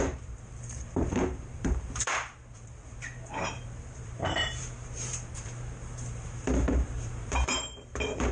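Cast-iron barbell weight plates being picked up and set down on a plywood boat hull bottom: a string of separate metal clanks and knocks, spaced irregularly over several seconds.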